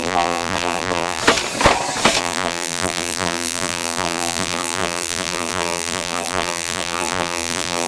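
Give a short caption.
Antique 15 hp Acme steam engine running on compressed air, freshly oiled after more than 50 years idle.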